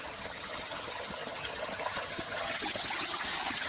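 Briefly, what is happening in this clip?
Shallow brook trickling steadily over a small cascade.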